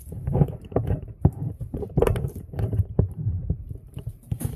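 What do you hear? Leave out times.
A plastic storage tub's lid is handled and lifted off with soft knocks and rustling.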